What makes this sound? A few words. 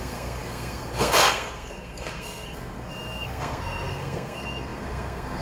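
reversing alarm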